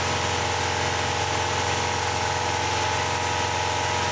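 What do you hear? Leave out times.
Steady hum and hiss of an electric appliance running in a small room, with several constant tones and no change in level.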